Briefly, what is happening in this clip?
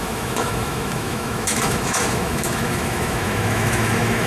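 A glass storm door being opened and closed.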